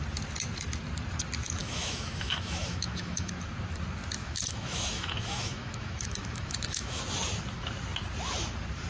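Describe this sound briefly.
Small brass .25 Auto cartridges clicking as they are handled and pressed one by one into a pocket pistol's magazine: many short, sharp metallic clicks over a steady low rumble.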